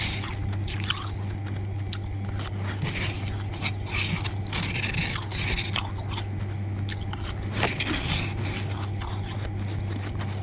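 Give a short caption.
Soft freezer frost being bitten and chewed, crunching irregularly throughout, over a steady low hum.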